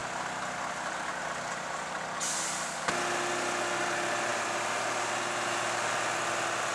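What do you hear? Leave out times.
Heavy Scania truck's diesel engine running steadily.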